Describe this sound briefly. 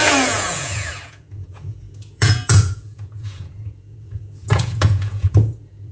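Electric hand mixer running steadily with a constant whine, its beaters whisking coconut whipping cream in a stainless steel bowl.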